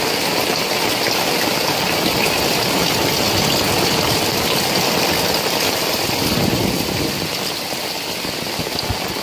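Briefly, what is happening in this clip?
Heavy rain falling steadily, splashing into puddles and standing floodwater and running off roof edges.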